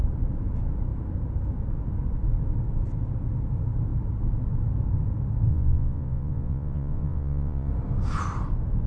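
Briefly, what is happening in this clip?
Inside the cabin of a 2022 Infiniti QX55 at moderate speed: a steady low rumble from its 2.0-litre variable-compression turbo engine and the tyres on the road.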